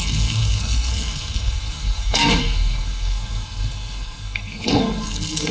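Chicken pieces sizzling in a frying pan in a thickening sauce, a faint steady frying hiss. Two sharp clicks cut through it, about two and a half seconds in and again near the end.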